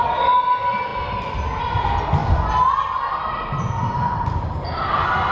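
Volleyball rally in a gym: the ball is struck or lands several times with sharp slaps that echo in the hall, over shouting voices and sneaker squeaks on the hardwood floor.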